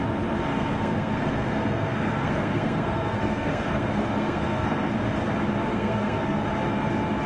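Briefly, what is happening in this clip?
Meitetsu 3100 series electric train at speed, heard inside motor car Mo 3212.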